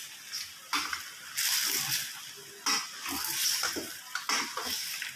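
A metal spatula stirring chicken curry in a stainless steel pan, scraping against the metal in a run of irregular strokes, with a light sizzle from the simmering gravy.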